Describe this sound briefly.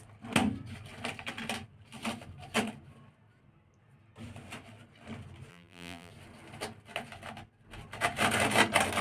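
Wet cement mortar being worked by hand and steel trowel in an iron mortar pan and around a PVC drain fitting.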